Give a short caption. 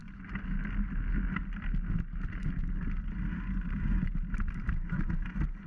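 A bike rolling fast over a dirt forest trail: a steady rumble of tyre and wind noise on the camera, broken by frequent short rattles and knocks as it goes over bumps and roots.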